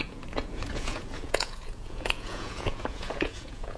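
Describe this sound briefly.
Close-miked biting and chewing of a chocolate-glazed doughnut, heard as a steady run of sharp wet mouth clicks and soft crunching.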